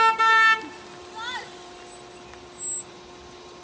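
Car horn sounding two quick toots, a short one then a slightly longer one, from an SUV pulling up to the curb.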